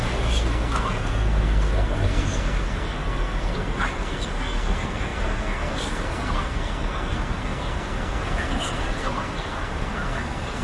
Park entrance with birds, Istanbul
pigeons and birds on a warm winter afternoon at the park entrance